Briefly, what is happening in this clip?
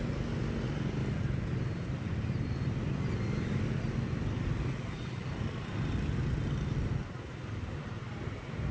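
Dense road traffic at a city intersection.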